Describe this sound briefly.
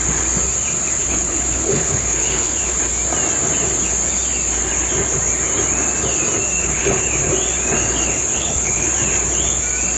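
Steady, high-pitched drone of insects.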